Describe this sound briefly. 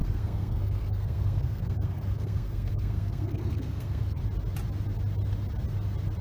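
Steady low rumble and hum inside the carriage of a Class 390 Pendolino electric train.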